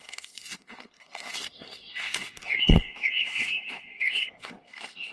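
Fresh green leaves crunching and tearing in short, crisp strokes, with a high chirping call repeated about four times midway through.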